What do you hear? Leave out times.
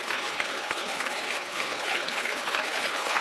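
Audience applauding, a dense run of clapping, with a few long, high, held whoops from the crowd over it.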